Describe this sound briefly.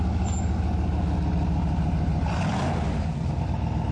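1989 Chevrolet pickup's engine running steadily close to the exhaust, a low even note.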